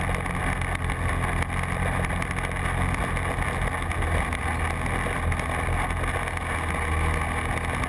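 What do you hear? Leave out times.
Quad bike engine running steadily while riding.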